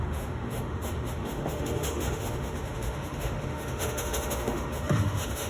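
A small paintbrush scrubbing and dabbing thick paint on a stiff panel, making soft, scratchy strokes. One sharp tap comes about four and a half seconds in.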